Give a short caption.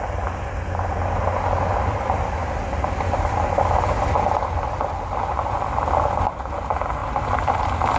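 Pickup truck driving on an unpaved forest road: a steady low engine and road rumble with a dense crackle of tyres over loose gravel and grit.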